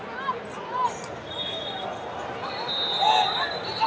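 Wrestling shoes squeaking on the mat in short, repeated chirps, over the steady murmur of voices in a large hall.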